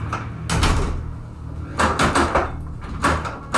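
Stern Lightning (1981) pinball machine in play: several sharp mechanical clunks and knocks from the ball, flippers and playfield solenoids, over a low steady hum.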